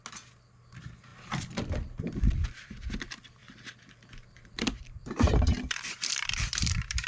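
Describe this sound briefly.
Aerosol spray paint cans hissing in two long sprays.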